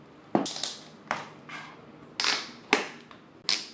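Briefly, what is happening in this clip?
Inline skates clacking on a wooden floor: about a dozen sharp, irregular knocks.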